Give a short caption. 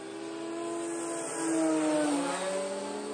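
Electric RC aerobatic plane, an Extreme Flight 48" MXS with a Torque 2814/820 brushless motor turning a 12x6 APC propeller, flying overhead. Its whine rises and falls in pitch as the throttle and distance change.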